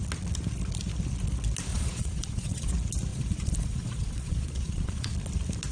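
Split wood logs burning in a fireplace, crackling with scattered small snaps and one louder pop about one and a half seconds in, over a low steady rumble.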